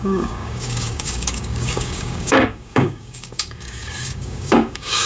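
A deck of tarot cards being shuffled and handled, with three sharp snaps of the cards: two close together about two and a half to three seconds in, and one near the end.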